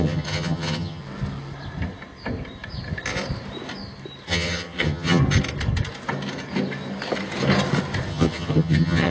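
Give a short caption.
Hand-work handling noise: irregular clicks, knocks and rustles of tools and materials being moved about.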